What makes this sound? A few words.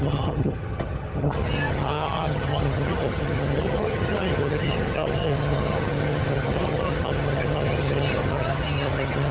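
boat engine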